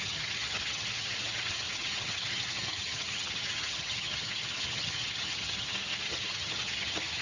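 Beef steak searing in a preheated cast-iron skillet: a steady, even sizzle from the freshly laid raw meat frying on the very hot pan.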